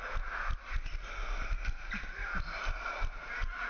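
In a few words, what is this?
footsteps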